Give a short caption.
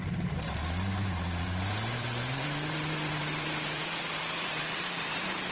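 Tractor-pulling tractor's big multi-cylinder engine with open exhaust stacks idling with a rapid, even firing beat.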